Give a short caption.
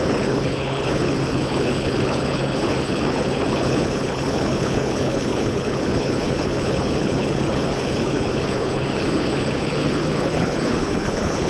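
Radio-controlled model airplane's motor and propeller droning steadily, heard from a camera on board, under a heavy rush of wind noise.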